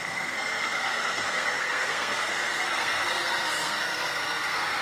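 1/14-scale LESU hydraulic RC backhoe loader driving slowly: its electric hydraulic pump runs steadily to power the steering, mixed with the truck-engine sound from the model's sound system. The sound is even and unbroken, with a steady whine in it.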